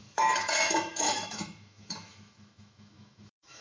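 A steel plate set over a clay cooking pot as a lid, landing with a sharp clank that rings and fades over about a second, followed by a faint click.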